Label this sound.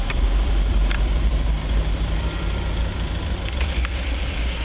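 car engine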